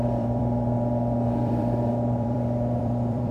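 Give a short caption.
Jeweler's bench polishing buffer running steadily with a hum and a steady whine while a bezel-set ring is buffed to its final polish.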